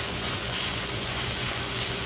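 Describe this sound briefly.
Steak searing in oil in a cast iron skillet: a steady sizzle, with a few faint clicks.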